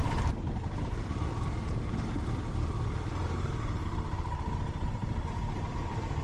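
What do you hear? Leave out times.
Motorcycle engine running steadily while riding, with a heavy low rumble of wind on the camera's microphone. The sound changes abruptly several times where shots are cut together.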